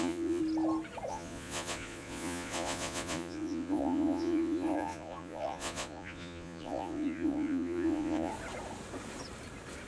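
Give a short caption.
Male prairie chickens displaying on a lek.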